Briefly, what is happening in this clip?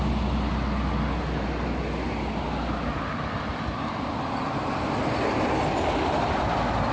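Road traffic passing, cars and a truck swelling up and fading away in turn over a low engine hum, with gusty wind rumbling on the microphone.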